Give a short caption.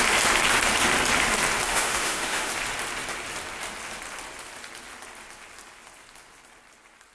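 Audience applauding.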